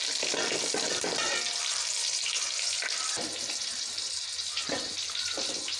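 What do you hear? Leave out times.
Chicken feet sizzling in hot ghee in a steel pan, with a steel spoon scraping and clicking against the pan as they are scooped out.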